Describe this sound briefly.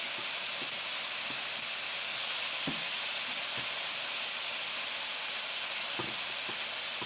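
Chicken pieces sizzling in hot oil in a nonstick wok with garlic and onion.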